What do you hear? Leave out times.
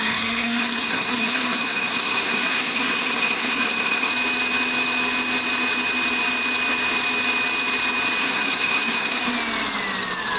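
KitchenAid Classic Plus stand mixer running on high with its wire whip, beating egg whites to stiff peaks for a meringue.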